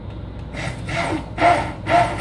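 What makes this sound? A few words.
stick blender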